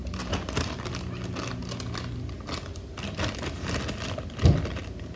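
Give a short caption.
Plastic zip-top bag being crinkled and handled, with a few sharp clicks and taps scattered through.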